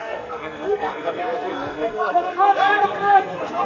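Several voices talking over one another, with no single speaker clearly in front, getting louder around the third second.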